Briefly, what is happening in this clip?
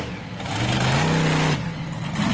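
T-Maxx monster truck's engine revving hard again and again, its pitch climbing and falling over and over, with a few brief drops in level.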